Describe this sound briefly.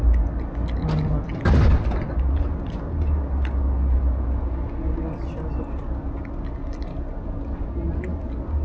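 Tabby cat chewing wet cat food, with small wet clicks and smacks over a low steady rumble.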